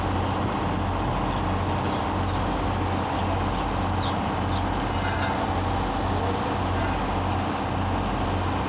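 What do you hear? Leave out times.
Industrial plant machinery running steadily, with a low hum that throbs at an even beat.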